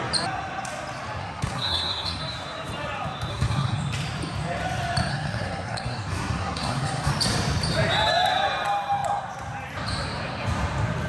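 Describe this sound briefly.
Indoor volleyball play in a large echoing hall: balls struck and bouncing on the court amid players' voices and calls from several courts, with a few short high squeaks.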